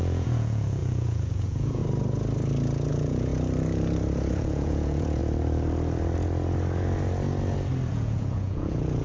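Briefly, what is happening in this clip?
Motorcycle engine running steadily while being ridden, its pitch rising and falling several times.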